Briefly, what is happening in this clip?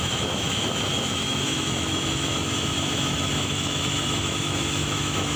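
A moving motor vehicle's engine and road noise, heard from its open back. The noise is loud and steady, with a high whine that runs throughout. A lower engine hum swells in and out several times.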